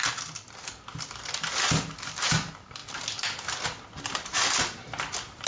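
Metal spoon pressing and spreading a thick, sticky peanut burfi mixture in a baking-paper-lined box, the paper lining crinkling in irregular rustles, with two sharper knocks about one and a half seconds in.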